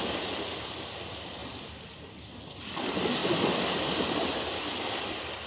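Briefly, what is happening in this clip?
Ocean waves washing in and drawing back.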